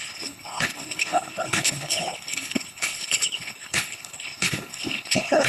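Sharp cutting strokes, roughly one a second, as grass stems are chopped by hand, over steady cricket chirring.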